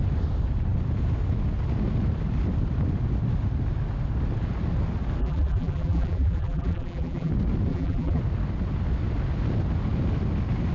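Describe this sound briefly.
Steady wind rushing and buffeting over the microphone of a camera on a moving car, mixed with low tyre and road noise from driving on a paved highway.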